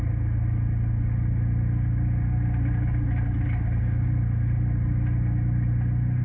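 Four-seater UTV's engine running at a steady, unchanging pitch, with a few light rattles near the middle.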